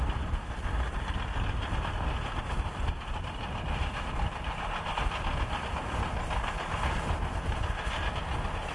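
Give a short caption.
Liugong B160C crawler bulldozer working, its diesel engine running steadily under load with the clank of its steel tracks.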